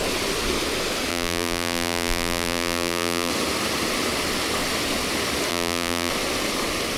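Water pouring over a low weir into a creek pool: a steady rushing of falling whitewater.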